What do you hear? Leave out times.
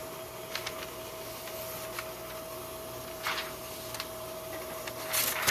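A steady machine hum with one constant tone.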